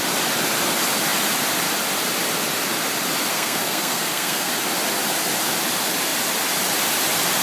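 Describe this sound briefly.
Ocean surf washing over the sand: a steady rushing hiss of waves.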